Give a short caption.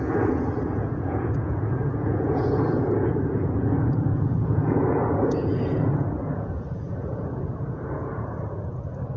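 Flint and steel being struck to throw sparks onto char cloth, testing whether it catches.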